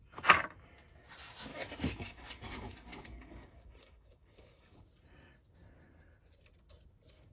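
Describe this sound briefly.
Small hand tools and wooden model parts being handled on a workbench: scattered light clicks and rustling.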